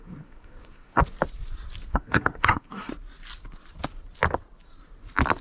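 About half a dozen sharp knocks or clacks at irregular intervals, like hard objects striking or being set down during manual work, with faint rustling between them.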